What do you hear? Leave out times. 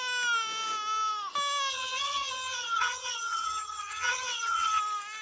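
A baby crying.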